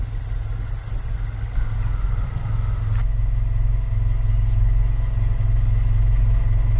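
A steady low rumble with faint thin tones above it, changing suddenly a little before halfway and cutting off abruptly just before the end.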